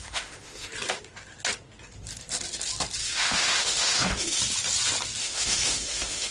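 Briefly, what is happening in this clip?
Cardboard eyeshadow palette boxes handled, with a few light taps and knocks.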